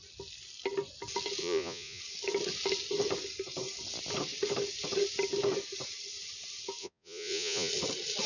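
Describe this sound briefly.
Sliced onions sizzling in hot oil in a clay pot while a spoon stirs them, scraping and knocking against the pot many times.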